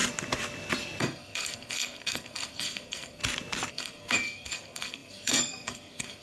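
Metal spoon mixing sliced eggplant on a baking tray: soft scraping and rustling of the pieces with light taps, and three sharp clinks of the spoon against the tray that ring briefly, about one, four and five and a half seconds in.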